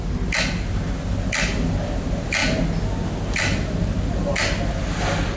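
A clock ticking at one tick a second, over a faint low room hum.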